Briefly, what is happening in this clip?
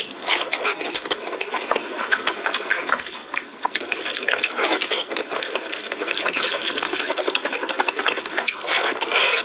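Close-miked eating of mutton curry and rice by hand: continuous wet chewing and lip-smacking, with fingers squelching through gravy and rice between mouthfuls.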